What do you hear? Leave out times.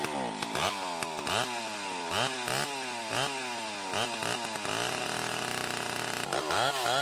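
Freshly ported Stihl 031 AV two-stroke chainsaw running and revved up and down again and again.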